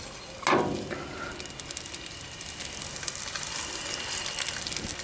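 Hot rapeseed oil sizzling and crackling in a frying pan as filled dough dumplings are set into it one by one, with a sudden loud burst about half a second in.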